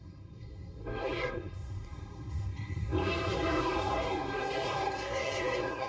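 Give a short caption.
Air horn of a Union Pacific GE C45ACCTE (ES44AC) diesel locomotive leading a freight train, sounding a multi-note chord in the long, long, short, long pattern used for a grade crossing. The last long blast is the loudest and dips slightly in pitch as the locomotive passes, over the low rumble of the train.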